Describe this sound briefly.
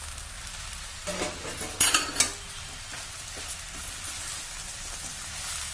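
Vegetables sizzling in hot oil in a steel pan as they are stirred.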